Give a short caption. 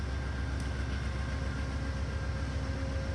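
GE P40DC diesel locomotive running as it hauls a train past and away.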